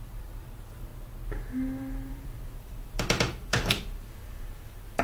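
Wooden-block rubber stamp being handled with an ink pad: a few sharp clicking knocks, in a quick pair a little past halfway and once more near the end, after a short steady hum.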